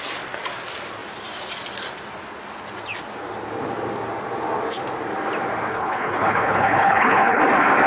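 Engine oil dipstick handled in its tube on a Mercedes M112 V6, giving light scrapes and clicks. A distant engine noise grows steadily louder over the second half and becomes the loudest sound near the end.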